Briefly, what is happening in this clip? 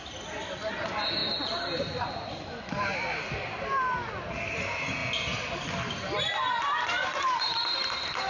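A youth basketball game in a gym: the ball bounces on the hardwood court among players' and spectators' shouts, echoing in the large hall.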